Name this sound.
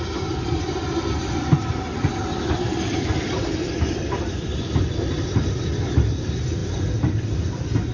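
steam train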